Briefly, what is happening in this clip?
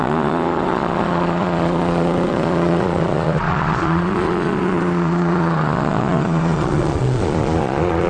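Ford Capri racing replica's 302 small-block Ford V8, on Holley carburettors and straight-through exhausts, accelerating hard through the gears.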